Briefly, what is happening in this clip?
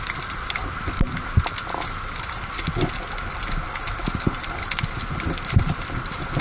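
Underwater ambience picked up through an action camera's housing.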